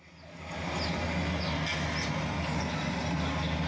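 A low, steady rumble in a television programme's soundtrack, heard through the TV's speakers; it fades in over the first half-second, with a few faint short high chirps above it.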